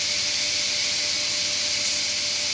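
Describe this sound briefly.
Sliding table panel saw running steadily while a rough-sawn board is cut to length, with an even whooshing hiss from the spinning blade and motor.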